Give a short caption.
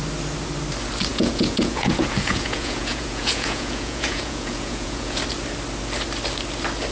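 Handling noises from baking work.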